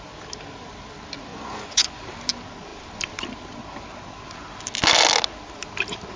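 Close-up handling of an opened freshwater mussel and loose pearls: scattered small clicks, a short, loud crunch about five seconds in, and a softer crunchy rustle near seven seconds.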